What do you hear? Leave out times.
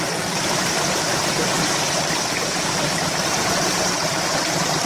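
Steady rush of churning, aerated koi pond water, the surface foaming and bubbling, with a faint steady hum underneath.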